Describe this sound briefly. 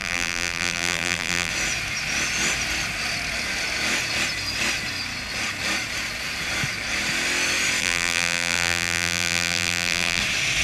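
ATV engine running while the quad rides over snow.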